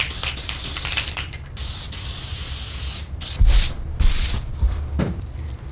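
Aerosol spray adhesive hissing in two long bursts, followed by a thump and rubbing as fabric and leather are pressed together and handled.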